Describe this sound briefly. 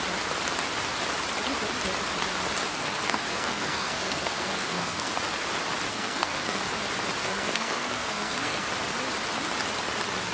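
Steady recorded rain, an even unbroken hiss, used as the masking layer of a subliminal audio track, with the affirmations mixed in underneath too faintly to make out.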